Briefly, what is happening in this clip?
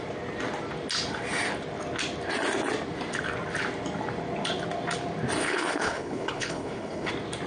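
Close-up eating sounds: chewing with wet mouth clicks and smacks while rice and curry are eaten by hand.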